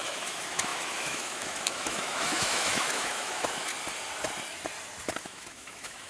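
Wooden outrigger canoe hull scraping over beach sand as it is pushed ashore: a hissing scrape that swells to its loudest in the middle and fades, with scattered light knocks.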